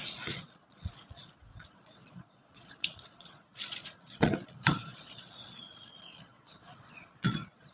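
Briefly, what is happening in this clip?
Hands rolling and folding thin popiah wrappers on a ceramic plate: irregular rustling and crinkling in short bursts with quiet gaps between them, and a few light clicks.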